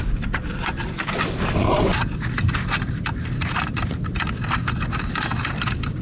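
Scattered light metallic clicks and taps of a 5 mm Allen wrench and bolt as the last bolt of a Sur Ron's stock bash plate is worked loose and the plate handled, with a louder knock or scrape about one and a half seconds in.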